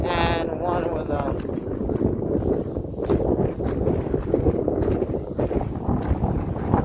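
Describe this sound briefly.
Wind rumbling on a phone microphone and footsteps of a person walking.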